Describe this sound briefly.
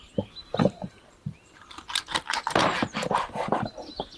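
A large kitchen knife cutting up raw chicken on a wooden cutting board: scattered sharp knocks of the blade striking the board.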